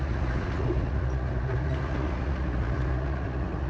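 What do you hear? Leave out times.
Western Star truck's Detroit Diesel engine running under load, heard from inside the cab, with road noise. The engine note shifts up and down a few times as the truck is driven through the gears.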